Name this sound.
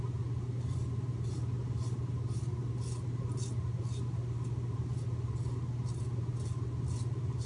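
safety razor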